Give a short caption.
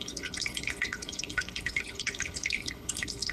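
Aquarium filter return water trickling and splashing into a shallow turtle tank: a continuous, rapid patter of small drips, over a steady low hum from the pump.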